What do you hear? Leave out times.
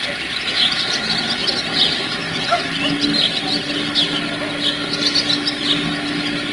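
Small birds chirping repeatedly, short high chirps over a faint outdoor background.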